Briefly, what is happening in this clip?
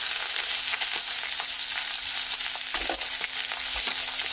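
Slices of pork belly sizzling in their fat on a hot flat grill pan, a steady crackling hiss, with occasional light clicks of metal tongs as the pieces are turned.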